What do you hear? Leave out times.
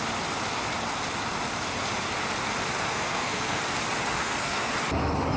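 Steady outdoor background noise with no distinct events.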